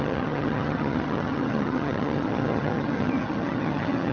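Diesel engine of a Caterpillar 6015B hydraulic mining excavator running steadily with a low drone as it loads a dump truck.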